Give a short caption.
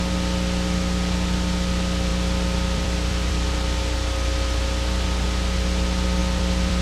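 Dead air from a silent Emergency Alert System activation: a faint steady electrical hum and hiss, with no alert tones and no voice.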